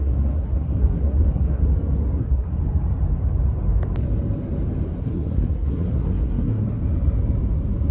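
Steady low rumble of a car driving, road and engine noise heard inside the cabin, with one sharp click about three and a half seconds in.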